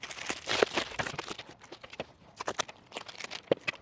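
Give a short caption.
Reflectix foil-bubble insulation and foil tape crinkling and tearing as they are peeled off a stainless steel keg, heard as a run of irregular crackles and clicks.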